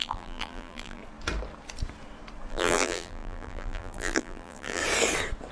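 Close-miked eating sounds: wet chewing and lip smacks with many small clicks, and two short airy bursts about three and five seconds in.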